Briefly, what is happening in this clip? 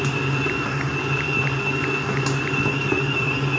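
Electric stand mixer running steadily, its motor giving a constant high whine over a low hum while it kneads bread dough.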